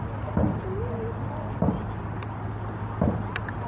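Dragon boat drum beaten at a steady stroke rate, a single thump about every second and a third, three beats in all.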